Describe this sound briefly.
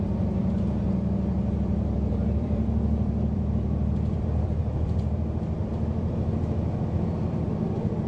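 Cummins ISL straight-six diesel engine of a NABI 416.15 transit bus, heard inside the cabin near the rear, running with a loud, steady drone.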